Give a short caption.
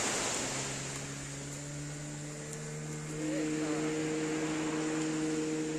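Small waves washing on a shingle beach.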